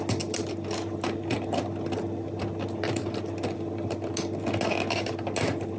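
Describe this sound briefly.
Small irregular clicks and taps of plastic and wire as stripped wires are pushed into the push-in terminals of a plastic wall-socket mechanism and the mechanism is handled, over a faint steady hum.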